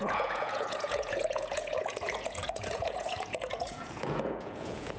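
White wine pouring from a bottle into a wine glass, its note rising slightly as the glass fills and stopping about four seconds in.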